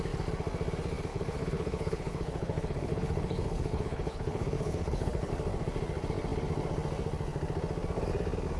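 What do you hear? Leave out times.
Steady vehicle engine and road noise while travelling at an even pace.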